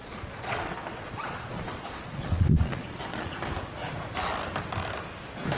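Soft, scattered footsteps and faint handling clatter in a quiet room, with one heavier low thump about two and a half seconds in.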